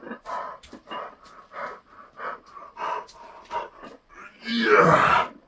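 A man panting hard, out of breath from circuit training, with quick breaths about two to three a second. About four and a half seconds in comes one loud, drawn-out groaning exhale.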